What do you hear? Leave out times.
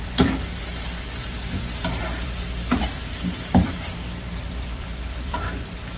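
Slotted spatula stirring sliced hot dogs, mushrooms and tomatoes in a non-stick frying pan: irregular knocks and scrapes against the pan, over a faint steady sizzle.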